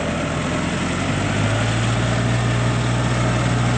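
Engine of a homemade tracked rice-field machine running steadily as it drives through a flooded, muddy paddy. Its low, even hum grows stronger about one and a half seconds in.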